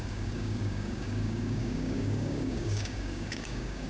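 A smartphone's SIM card tray handled at the phone's side: soft rubbing and handling noise, then about three light, sharp clicks of the tray against the phone frame about three seconds in.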